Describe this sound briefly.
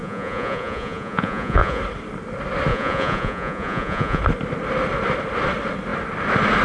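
Skis scraping and chattering over choppy, bumpy snow on a steep run.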